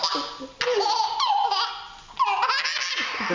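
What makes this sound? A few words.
child laughter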